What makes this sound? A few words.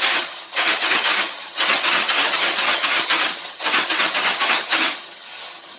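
shaker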